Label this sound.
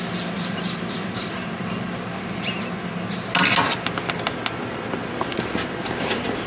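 rat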